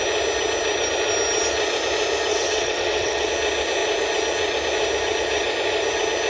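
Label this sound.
hydraulic pump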